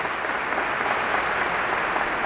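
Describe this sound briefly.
Concert audience applauding at length.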